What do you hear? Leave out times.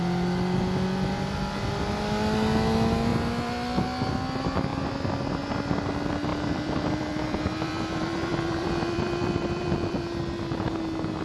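Sport motorcycle engine heard from on board the bike, with wind rushing past. Its pitch holds fairly steady.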